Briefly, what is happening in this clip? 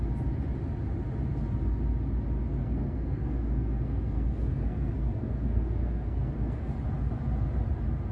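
Tram running along its rails, heard inside the car: a steady low rumble of wheels on track, with a thin high whine that comes and goes.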